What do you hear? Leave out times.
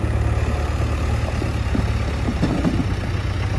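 Diesel engine of a JCB backhoe loader running at work.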